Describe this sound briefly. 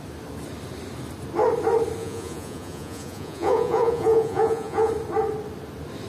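A dog's short, pitched vocal calls in groups.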